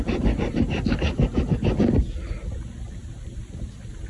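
Rubber eraser rubbed quickly back and forth on paper, rubbing out a pencilled digit; the rapid scratchy strokes stop about two seconds in.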